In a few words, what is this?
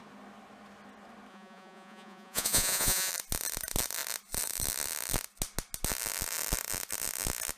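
MIG welder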